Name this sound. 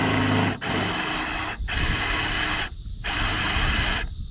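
drill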